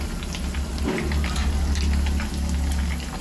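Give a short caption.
Oil sizzling and crackling steadily around ramen-noodle-crusted chicken tenders shallow-frying in a nonstick pan.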